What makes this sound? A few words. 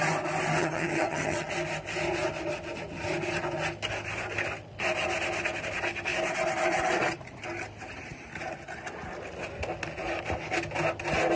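sandpaper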